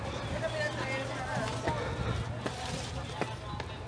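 Footsteps on concrete steps, a few scattered soft thuds, over a steady low hum and faint distant voices.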